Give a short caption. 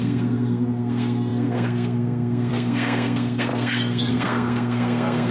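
Steel square tubing being handled and slid into position in a dump-body frame: scattered light scrapes and knocks of metal on metal, over a steady low hum.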